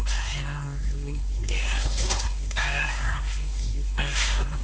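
A young kitten meowing, about five high calls a second or so apart, each rising then falling in pitch. A steady low hum sits underneath.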